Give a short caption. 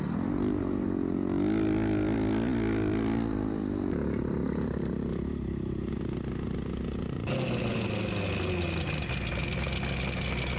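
Honda CRF450R single-cylinder four-stroke dirt bike engine heard from on the bike while riding, held at a steady pitch.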